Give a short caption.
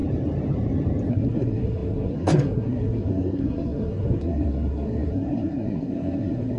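Steady low rumble of a car's engine and tyres heard from inside the cabin while driving slowly.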